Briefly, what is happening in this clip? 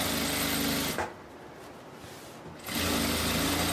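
Sewing machine stitching through a layered patchwork rug, batting and lining along the seams between blocks.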